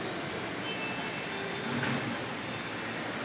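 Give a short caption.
Steady ambient noise of a large airport terminal hall.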